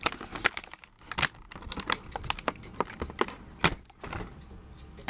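Plastic toy packaging being handled and opened: an irregular run of sharp crackles and clicks, with a louder snap about three and a half seconds in and a quick cluster near the end.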